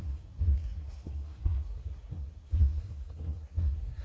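Slow, deep heartbeat sound, about one beat a second, four beats in all.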